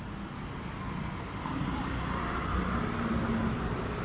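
Road traffic on a busy city street: a steady low rumble of car and heavy-vehicle engines with tyre noise.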